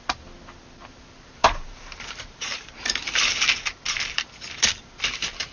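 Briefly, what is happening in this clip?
Metal earrings clicking and jingling as they are handled close to the microphone: scattered sharp clicks.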